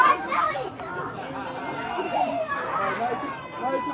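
Several children's voices talking and chattering over one another, the words indistinct.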